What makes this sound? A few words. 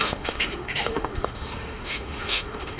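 baby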